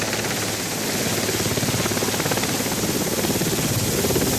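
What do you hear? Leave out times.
Sikorsky VH-3D Sea King helicopter hovering low, with the fast, even chop of its main rotor over the steady run of its twin turbines.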